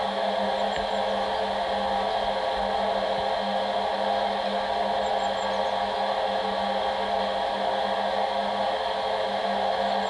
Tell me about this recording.
Inside a huge steel pipe, running on the canal, Ratibor strasse, Berlin, June 15th 2007. First recording of an hidden source of found sounds serie.